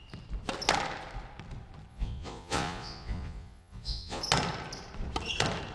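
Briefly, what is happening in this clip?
Squash rally on a glass court.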